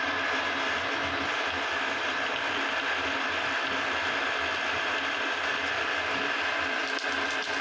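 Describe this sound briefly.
Metal meat grinder running steadily as it crushes jelly candies, its auger and gearing giving a continuous rattling mechanical noise with a steady high whine.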